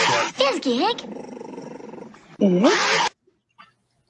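A stream-alert sound clip with a dog-like animal sound, played for a 'puppy treat' channel-point redemption. It has loud noisy bursts and pitched cries that dip and rise, and it cuts off abruptly a little past three seconds.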